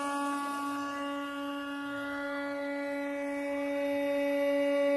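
CNC router's 1500 W spindle running at speed with a steady high-pitched whine as its end mill cuts a curved slot into a wooden board.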